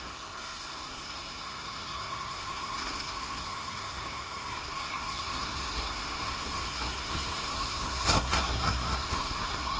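Lance Havana Classic 125 scooter's small single-cylinder engine and drive whining as it pulls away from a stop, the note rising and getting louder as it gathers speed, with wind rumbling on the microphone. A brief clatter of knocks about eight seconds in.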